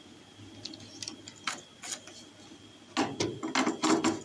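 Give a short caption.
Scattered light clicks and rattles as a 25 mm flexible copper battery cable in a corrugated plastic sleeve is handled and its copper lug fitted to the inverter's positive battery terminal.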